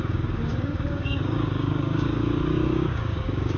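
Motorcycle engine running while riding, picked up on the bike itself. The note holds steady, rises a little, then dips and breaks briefly about two and a half seconds in.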